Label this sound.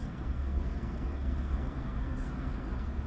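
ferry engine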